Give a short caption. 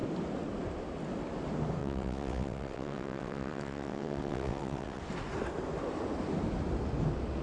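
Sea waves washing and slapping close by, mixed with wind buffeting the microphone. The noise swells and eases unevenly.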